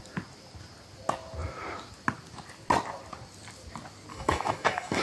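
Tennis ball being hit and bouncing on a hard court: a string of sharp single knocks, the loudest about three seconds in and a quick cluster near the end.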